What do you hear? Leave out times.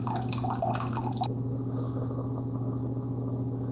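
Keurig K-Supreme Plus Smart single-serve coffee maker running its first-use cleansing brew, plain hot water with no pod.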